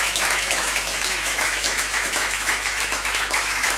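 Audience applauding, many hands clapping at once in a steady, dense patter.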